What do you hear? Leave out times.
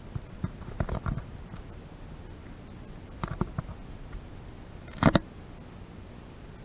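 Scattered soft knocks and rustles from someone moving about with a handheld camera, over a steady low room rumble.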